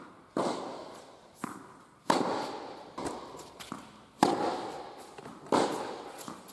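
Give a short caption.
Tennis rally.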